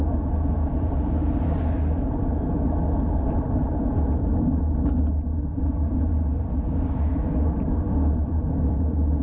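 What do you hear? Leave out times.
Steady low rumble of wind buffeting an action camera's microphone and road noise while riding a road bicycle, with a few faint ticks.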